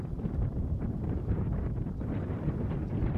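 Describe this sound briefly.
Gusty wind buffeting the camera microphone: a constant low rumble.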